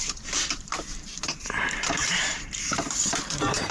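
Kitchen pots and utensils clattering, with irregular knocks and clinks.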